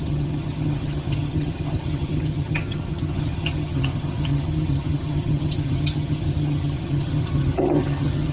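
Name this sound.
knocks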